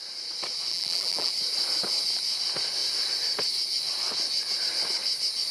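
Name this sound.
cicada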